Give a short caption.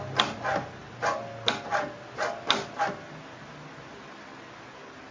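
Home-made PVC-pipe foot-pedal sanitizer dispenser being worked.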